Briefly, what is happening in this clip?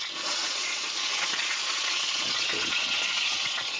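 Top round roast searing in hot lard in a pot, the fat sizzling steadily around the meat.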